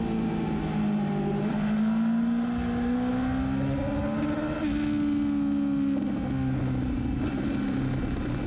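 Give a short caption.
Yamaha R6's inline-four engine heard from the rider's seat at track speed. Its revs drop and climb again several times as the bike is ridden through the corners.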